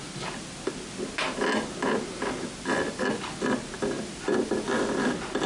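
Irregular small clicks and crinkles from a crumpled metal tube of clear adhesive being squeezed by hand, with light handling of the speaker's foam surround; the ticks become denser about a second in.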